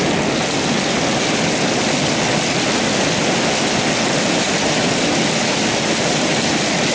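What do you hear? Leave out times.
Heavy rain and strong wind of a storm: a steady, loud rushing that does not let up.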